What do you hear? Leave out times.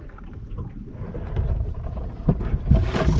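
Irregular knocks and scrapes of a plastic tub holding a mud crab being handled and tipped on a carpeted boat deck.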